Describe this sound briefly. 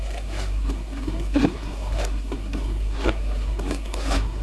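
Freezer frost being bitten and chewed: crisp, irregular crunching and crackling.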